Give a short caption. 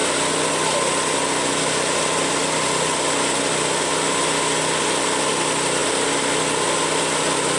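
The small gas engine of a portable band sawmill running steadily at an even speed as the mill cuts slowly along a log.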